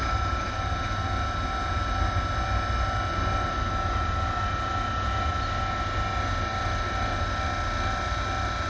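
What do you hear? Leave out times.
JR Freight HD300 hybrid shunting locomotive running, with a low rumble throughout.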